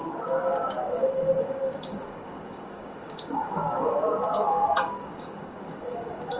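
Computer mouse button clicking a dozen or so times at an irregular pace, short sharp clicks while objects are picked one after another on screen.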